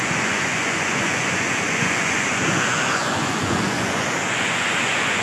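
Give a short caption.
Duduma waterfall's cascades rushing loudly and steadily.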